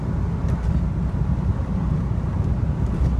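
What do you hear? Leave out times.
Reliant Kitten's small 848 cc four-cylinder engine and road noise heard from inside the cabin while driving at a steady speed: a constant low drone with some wind noise.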